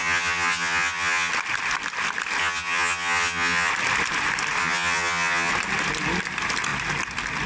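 Large crowd in a packed bullring applauding, a dense, steady clapping.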